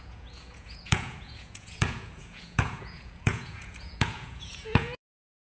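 Basketball dribbled on a hard outdoor court: six bounces in a steady rhythm, a little under a second apart, then it stops.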